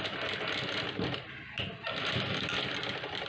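Industrial sewing machine stitching a seam, running in spurts with a short stop about one and a half seconds in and a few sharp clicks, a little louder near the end.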